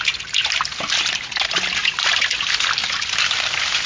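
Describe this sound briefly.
Shallow muddy water splashing and sloshing as hands work through it.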